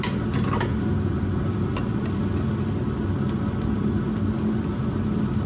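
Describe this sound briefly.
Shredded-potato pancakes frying in shallow oil in a nonstick pan: a steady sizzle over a low hum.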